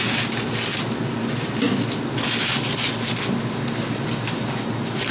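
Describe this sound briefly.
Kitchen knife slicing through handfuls of fresh spinach held in the hand, an irregular run of short crisp cuts.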